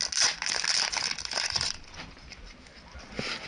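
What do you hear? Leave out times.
Foil blind-packet wrapper crinkling and tearing as a can badge is unwrapped by hand.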